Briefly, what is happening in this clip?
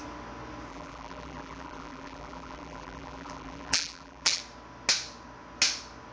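Spring-loaded arm mechanism of a GD A-Force S chest expander clacking sharply as it is worked.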